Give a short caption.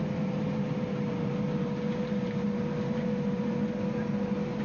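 JCB backhoe loader's diesel engine running steadily.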